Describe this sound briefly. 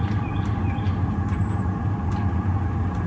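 Chinese diesel air heater running: a steady low hum with the whir of its fan and faint ticking.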